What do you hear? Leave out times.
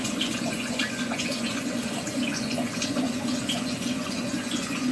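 Water running and trickling steadily through an aquaponics system's pipes, with a steady low hum underneath.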